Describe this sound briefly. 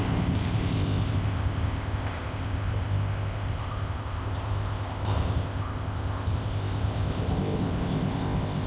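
Road traffic on a city street.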